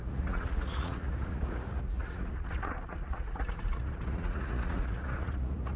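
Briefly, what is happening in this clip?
Downhill mountain bike descending a dry, gravelly dirt trail: steady wind rush over the action camera's microphone, with tyres crunching over loose stones and many short rattles and knocks from the bike over bumps.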